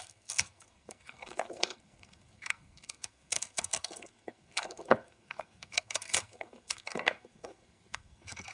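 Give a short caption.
Utility knife blade cutting and scraping into a ball of soap studded with soap chunks: a run of short, crisp crunches and scrapes at irregular intervals as pieces and flakes break off.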